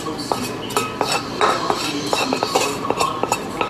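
Metal clinks and scrapes as softened cream cheese is scraped out of a stainless steel saucepan into a stainless steel mixing bowl: a run of irregular sharp ticks with brief ringing, the loudest about one and a half seconds in.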